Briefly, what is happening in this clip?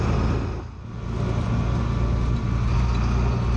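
Valtra 8550 tractor's six-cylinder turbo diesel engine running under throttle as the tractor drives. The engine note changes several times.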